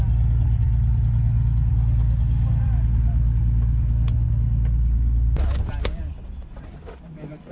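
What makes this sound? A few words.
headset case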